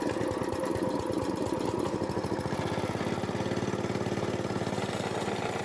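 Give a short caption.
Plate compactor's single-cylinder GX160-copy petrol engine running fast, with the plate's rapid pounding rattle.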